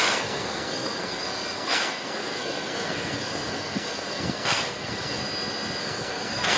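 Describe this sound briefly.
Baldwin 0-6-0 steam locomotive standing.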